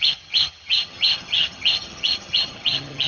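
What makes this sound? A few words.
bird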